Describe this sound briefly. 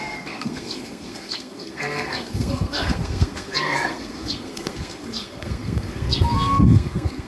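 A grazing flock of Muscovy ducks and barnacle geese calling.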